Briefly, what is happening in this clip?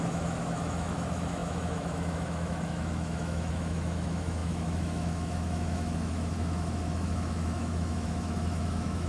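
New Holland 8770 tractor's six-cylinder turbo diesel running at a steady speed, with no revving, as the tractor drives slowly away.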